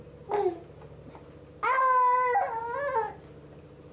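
A baby's voice: a short sound about half a second in, then a loud, high-pitched wail lasting about a second and a half that starts near two seconds in and wavers towards its end.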